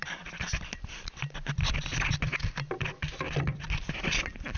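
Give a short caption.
Rapid close knocks, scrapes and crackles of gear being handled and bumping against a small boat's hull, with a low drone that comes and goes.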